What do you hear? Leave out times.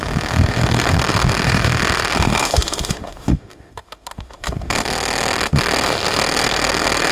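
Airsoft rifles firing long rapid bursts, a dense rattling buzz that stops and starts.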